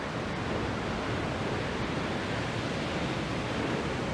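New York City subway train rolling slowly into the terminal platform, a steady noise of wheels running on the rails.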